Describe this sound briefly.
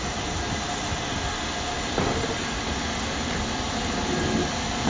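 Steam locomotive approaching at low speed on the adjacent track, with a continuous steady hiss of steam.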